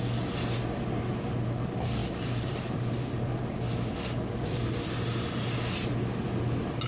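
Tailor's steam iron pressing suit fabric: several short hisses of steam as the iron is worked over the cloth, over a steady low hum.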